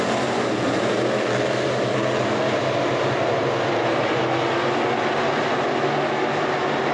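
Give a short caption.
A pack of crate dirt late model race cars running laps, their V8 engines overlapping in a loud, shifting drone that rises and falls as cars rev through the turns.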